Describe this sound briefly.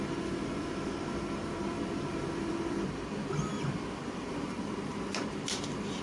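Stepper motors of an OpenBuilds 1515 desktop CNC router giving a steady whine as the Z axis lowers the bit slowly onto a touch probe during a probing cycle.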